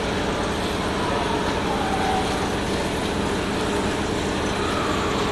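Long escalator running, a steady low machine hum and rumble as it carries riders down.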